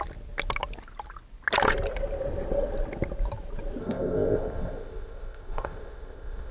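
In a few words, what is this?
water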